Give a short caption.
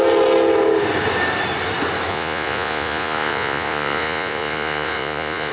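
Passenger train sounding its horn.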